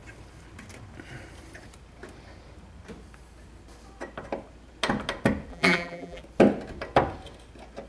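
Sharp metallic clicks and knocks from a steel brake-hose retaining clip being worked onto its bracket with a hand tool. There are faint clicks at first, then a run of about eight loud ones over the last three seconds.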